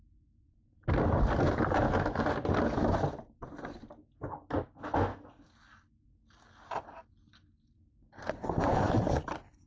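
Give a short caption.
Takeout food packaging being handled: a paper bag and wrappers rustling and crinkling in several bursts, with a few sharp clicks and knocks between them.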